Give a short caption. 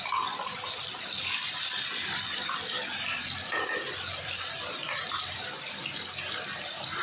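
Wet onion, ginger and garlic paste sizzling and spattering in hot oil in an aluminium kadhai, with a few clacks and scrapes of a steel ladle against the pan as it is stirred.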